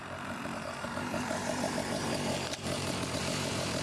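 Small engine of a motorized bicycle running steadily with a fast, even pulse.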